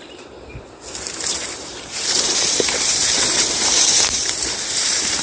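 Dry, ripe grain stalks rustling and swishing as they brush against a person walking through them. The rustling starts about a second in, grows louder a second later and eases off near the end.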